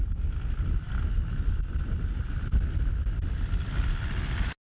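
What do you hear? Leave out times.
Wind buffeting the microphone over a Land Rover Defender's diesel engine pulling slowly across rough ground.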